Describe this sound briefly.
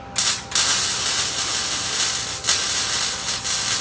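Arc welding on steel square tubing.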